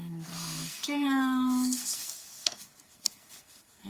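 A woman humming a few held notes, the second one the loudest, then two faint ticks.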